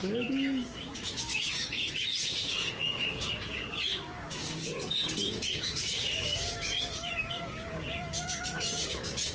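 A flock of budgerigars chattering: a dense, continuous stream of rapid high chirps, clicks and warbles, with a few longer wavering calls in the middle.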